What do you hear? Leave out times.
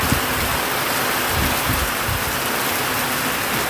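Heavy rain falling steadily in an even hiss. A few short low rumbles break through.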